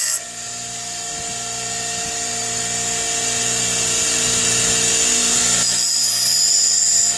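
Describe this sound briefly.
Electric grinder running with a steady motor hum while a hardened carbon-steel knife tang is pressed on and off against the spinning stone wheel, giving repeated bursts of harsh grinding as grooves are cut into the tang.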